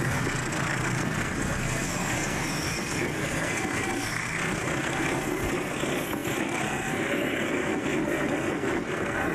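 Diesel-hauled economy-class passenger train rolling past at close range: steady wheel-on-rail noise from the coaches. A short tone repeats about once a second over it.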